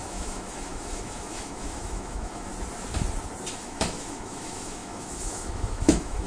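Cloth duster rubbing across a whiteboard, wiping it clean. Two sharp knocks come in the second half, the louder one near the end.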